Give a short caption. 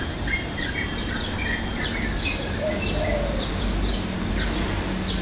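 Outdoor ambience of many small birds chirping, with a steady high-pitched insect buzz that drops out and comes back a few times, over a steady low background noise.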